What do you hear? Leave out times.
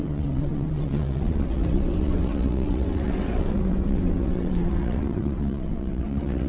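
Dennis Dart SLF single-deck bus heard from inside the saloon: its diesel engine note rises and falls in pitch as the bus pulls away, runs and slows.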